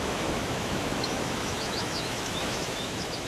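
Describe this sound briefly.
Outdoor woodland ambience.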